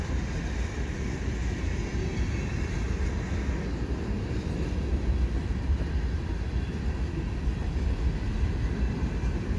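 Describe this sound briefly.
Freight train of tank cars rolling slowly past: a steady low rumble of steel wheels on the rails.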